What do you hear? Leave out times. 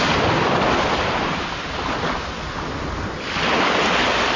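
Ocean surf breaking on a beach.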